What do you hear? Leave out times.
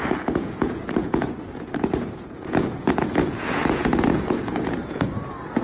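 Fireworks display: a rapid, irregular run of sharp bangs and crackles from bursting shells.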